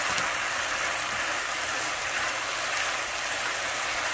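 Sausage, rice and vegetables sizzling steadily in a skillet on high heat, just after white wine has been poured in to deglaze the pan, while a spatula stirs the mixture.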